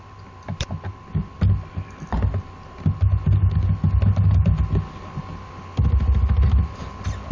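Computer keyboard being typed on: a few sharp clicks, then a long run of dull low knocks, over a faint steady high tone.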